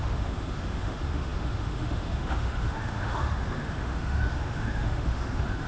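Steady low rumble with faint, scattered bird chirps and whistles over it.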